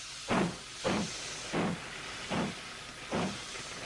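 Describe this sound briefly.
A JNR Class 9600 steam locomotive working under steam.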